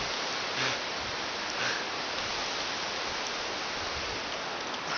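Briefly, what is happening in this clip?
Steady rushing wind noise on a handheld camera's microphone as a bungee jumper falls and swings on the cord, with a few brief louder swells.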